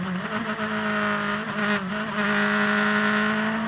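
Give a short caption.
Turbocharged Saker sports car's engine heard from on board under hard acceleration, rising in pitch through the gears with three quick upshifts.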